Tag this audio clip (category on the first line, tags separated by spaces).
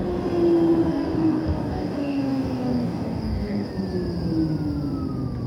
Soundscapes > Urban
transport streetcar